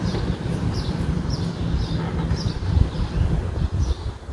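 A bird chirping over and over, short falling chirps about twice a second, over a steady low rumble.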